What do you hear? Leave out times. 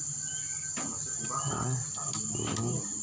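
Steady high-pitched insect chirring, with a few sharp clicks and faint voices in the background.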